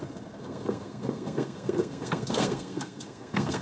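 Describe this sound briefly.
Cab noise of a Renault Trucks D 2M driving slowly: the diesel engine runs with a low pulsing drone, and scattered knocks and rattles come through the cab.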